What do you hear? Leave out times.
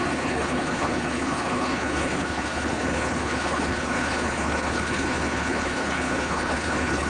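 Kubota combine harvester running steadily while harvesting rice paddy: a constant diesel engine drone with a thin steady high whine from the machinery.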